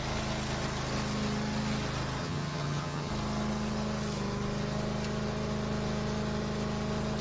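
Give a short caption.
Lawn mower engine running steadily under load, its pitch wavering slightly.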